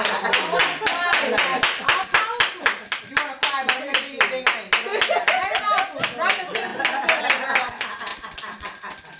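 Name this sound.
clapping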